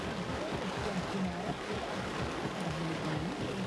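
Torrential thunderstorm rain pelting a parked car's roof and windscreen, heard from inside the car as a dense, steady hiss. A low wavering tone comes and goes beneath it.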